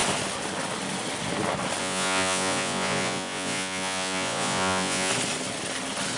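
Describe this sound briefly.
Dyson Ball upright vacuum running and sucking up a crunchy mess of small hard colourful pieces, the bits crackling and rattling up through the cleaner head. The sound swells and dips as the head is pushed back and forth.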